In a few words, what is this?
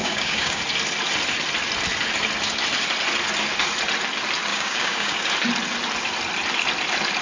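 hose water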